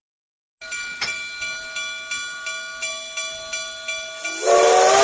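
A locomotive bell ringing steadily, about three strokes a second, after a second of silence; near the end a loud train whistle sounds a several-note chord over it.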